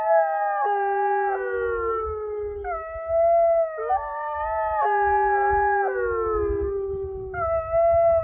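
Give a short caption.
Wolf dogs howling: long drawn-out howls that slide and step down in pitch, with short breaks between them.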